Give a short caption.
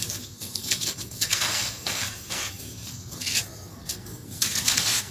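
Dry, gritty sand-cement chunks crushed and crumbled between the fingers: irregular crunching and crackling in clusters, with loose grit trickling and pouring from the hands.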